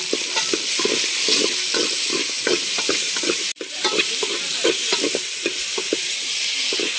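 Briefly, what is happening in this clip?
Small onions and tomatoes sizzling as they fry in an aluminium pot.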